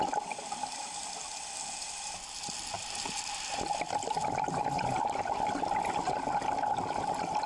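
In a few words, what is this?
scuba bubbles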